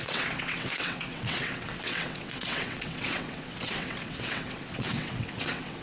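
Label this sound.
footsteps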